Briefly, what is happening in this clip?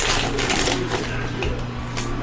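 Foil trading-card packs of 2021 Bowman Sapphire being torn open one after another.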